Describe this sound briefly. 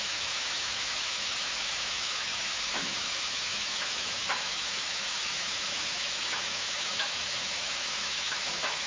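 A steady hiss, with a few faint clicks and knocks scattered through it.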